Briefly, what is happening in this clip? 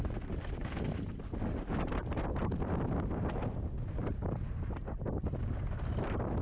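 Heavy wind buffeting the microphone of a camera on a mountain bike riding fast downhill, with frequent short knocks and rattles from the bike over rough, rocky trail.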